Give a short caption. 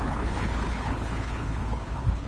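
A vehicle passing by.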